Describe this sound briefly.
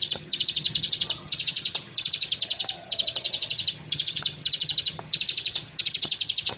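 Caged ciblek sawah, a prinia, singing a long, very fast, high-pitched drill-like trill.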